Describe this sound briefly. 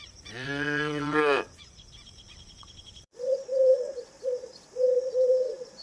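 Cattle mooing.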